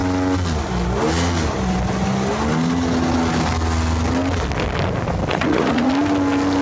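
Funjet jet boat's engine running under way. Its pitch drops about half a second in, wavers lower for a few seconds, then climbs back near five and a half seconds in. Near the end the engine tone gives way to a rushing noise.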